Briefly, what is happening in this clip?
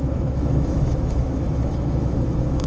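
Steady low rumble of a car's engine and tyres on the road, heard from inside the cabin while driving.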